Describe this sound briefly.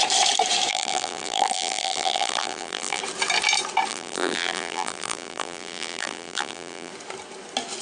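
Pecan halves clicking and rustling as they are taken from a can and pressed down by hand into brown sugar on acorn squash halves in a ceramic baking dish.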